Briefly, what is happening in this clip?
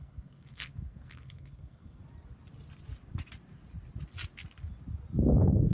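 A quiet open-air background with a few faint clicks.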